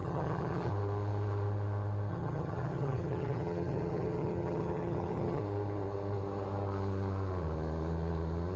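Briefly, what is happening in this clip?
Engine of a 13-horsepower high-pressure sewer jetter running steadily under load.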